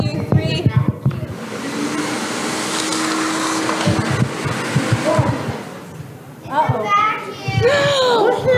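A vacuum motor inside a coin-collecting prop switches on about a second in and runs steadily for about four seconds, a whooshing rush of air with a low steady hum, as it sucks coins from a hand, then winds down. Children's voices come before and after it.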